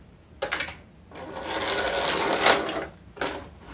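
Toy car whirring for about two seconds, growing louder and then dropping away, after a short clatter about half a second in and before a brief knock near the end.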